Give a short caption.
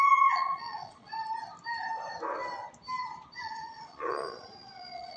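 Dogs in shelter kennels whining in high, wavering tones.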